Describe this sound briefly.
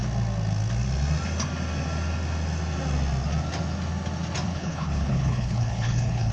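Hitachi EX90 wheeled excavator's diesel engine running steadily.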